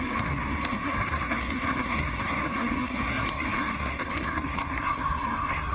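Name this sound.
race truck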